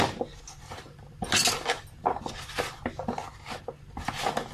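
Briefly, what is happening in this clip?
Raw potato sticks being tossed and mixed by hand with dry flour and spices in a plastic container.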